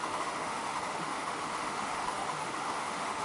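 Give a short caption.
Bernzomatic self-lighting hand torch burning with a steady, loud hiss as its flame heats a wire terminal for soldering.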